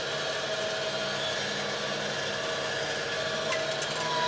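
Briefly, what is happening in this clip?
Mantis 6010 crawler crane's diesel engine running steadily, heard from inside the cab as the crane travels on its tracks.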